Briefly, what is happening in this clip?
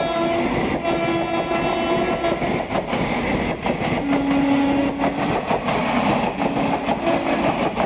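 Passenger coaches of an Indian Railways express rushing past at speed, wheels clattering steadily over the rail joints.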